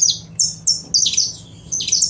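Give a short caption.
Saffron finch singing.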